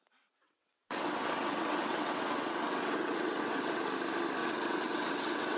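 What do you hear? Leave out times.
Snowmobile engine running at a steady speed while riding, loud and close on board, with an even, unchanging pitch.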